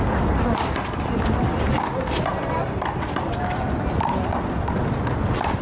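One-wall handball rally: a small rubber handball smacked by bare hands and bouncing off the concrete wall and court, a sharp smack every half second to second.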